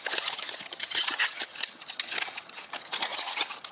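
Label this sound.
pack wrapper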